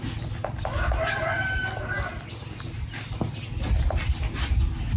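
A rooster crowing once, a little over half a second in, one held call lasting about a second. A low rumble comes near the end.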